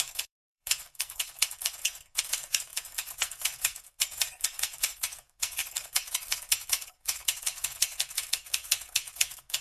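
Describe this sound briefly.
Typewriter keys struck in fast runs of clacks, broken by short pauses.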